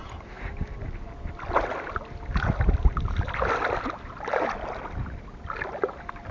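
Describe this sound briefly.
Handling noise of a fishing rod and spinning reel.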